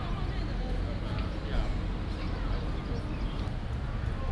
沙崙路, 新北市淡水區大庄里 - Sitting in the street
Sitting in the street, Traffic Sound